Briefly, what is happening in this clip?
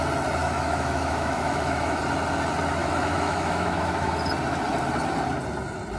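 Heavy diesel engine of earthmoving machinery running steadily at working revs, its note briefly dipping and shifting a few times.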